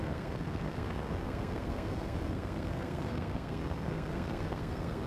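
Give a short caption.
DJI Phantom 2 quadcopter's motors and propellers running steadily, picked up close by the camera on the drone, with wind rush.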